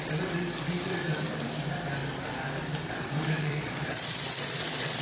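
Coconut milk poured from a bowl into a pan of taro leaves, heard as a rush of liquid starting about three and a half seconds in and lasting just over a second.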